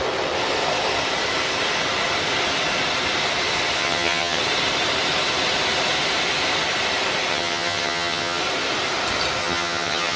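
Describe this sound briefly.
A powerful hair dryer blowing hot air steadily, with a faint whine. It is heating the starter motor's housing to free a seized, rusted screw.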